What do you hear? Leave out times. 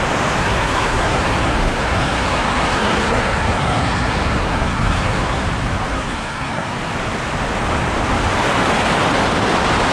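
Small ocean waves breaking and washing up a sandy beach in a steady surf hiss.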